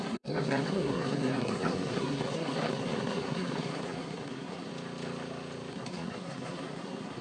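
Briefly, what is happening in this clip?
Rainman high-output watermaker's AC electric high-pressure pump running under pressure while making fresh water: a steady motor hum with a faint hiss of water through the system.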